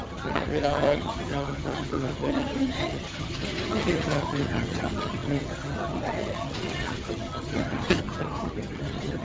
wochenmarkt im alten stadtzentrum von ratingen, aufnahme im frühjahr 07 morgens
project: social ambiences/ listen to the people - in & outdoor nearfield recordings
zentrum, marktplatz